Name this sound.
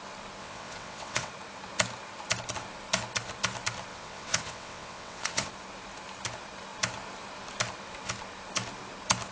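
computer keyboard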